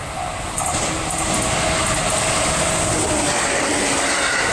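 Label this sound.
level crossing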